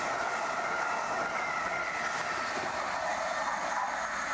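Loco-hauled passenger coaches rushing past at speed: a steady, loud rush of steel wheels on rail, with a faint high steady tone running through it.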